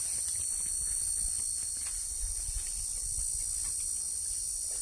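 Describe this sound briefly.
A steady, high-pitched insect chorus, like crickets, with a low rumble underneath.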